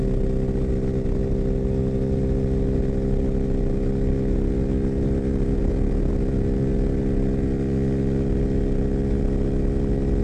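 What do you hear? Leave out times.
Freedom Fighter 200 EFI motorcycle engine holding a steady pitch at highway cruise in sixth gear, its exhaust open with the factory silencer baffle removed, over a low rush of wind noise.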